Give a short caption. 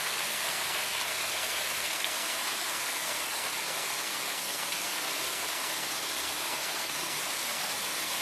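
Heavy rain pouring steadily on trees and open ground: an even, unbroken hiss.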